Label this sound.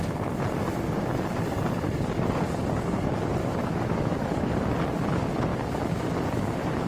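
outboard motor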